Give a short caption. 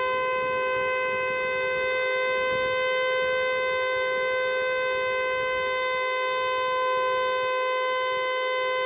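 Federal Signal Eclipse 8 outdoor warning siren sounding its full alert: one loud, steady tone held without rising or falling.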